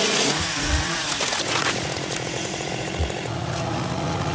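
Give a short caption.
A chainsaw cutting through a log.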